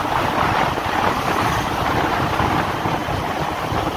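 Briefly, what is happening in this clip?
Motorcycle riding at speed: steady wind rush on the helmet-mounted microphone with engine and road noise beneath.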